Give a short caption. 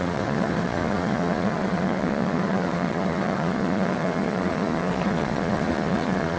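Heavy diesel road-paving machinery running steadily at work, chiefly a Vögele asphalt paver with road rollers nearby: one even, continuous engine noise with no breaks or sudden knocks.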